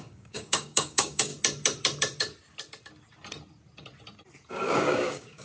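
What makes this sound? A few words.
mechanism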